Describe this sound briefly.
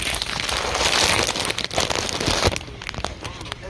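Plastic wrappers of braiding-hair packs crinkling as they are handled.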